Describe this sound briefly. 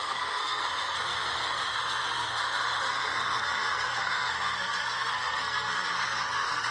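HO scale model EMD SW1200 diesel switcher locomotive running on the track.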